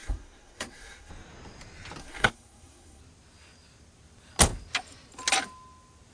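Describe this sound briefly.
Sharp knocks, thuds and rattles of someone scrambling in and around a car.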